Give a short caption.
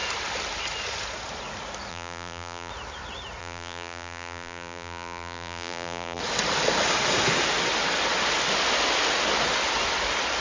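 Sea waves washing on a shore.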